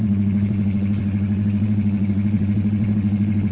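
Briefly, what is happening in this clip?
A boat's engine running steadily: a loud, low drone with a fast, even pulse.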